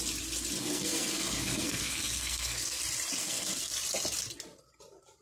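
Kitchen tap running into a pot of soaked lentils in a stainless steel sink, filling it with fresh water for boiling; the flow stops about four seconds in.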